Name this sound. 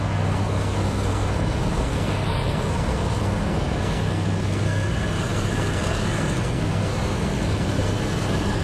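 light aircraft engine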